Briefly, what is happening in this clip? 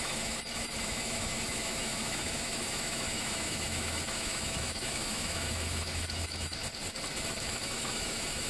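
Metal lathe running steadily, spinning a pool cue shaft in its chuck, with scattered clicks throughout.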